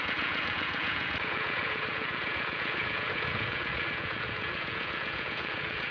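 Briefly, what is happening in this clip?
Two-wheel walking tractor on metal cage wheels, its engine running with a rapid, even chugging as it drives away. It grows steadily quieter as it recedes.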